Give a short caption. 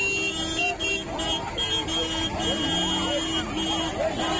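Vehicle horns honking in long, repeated blasts over the chatter of a crowd.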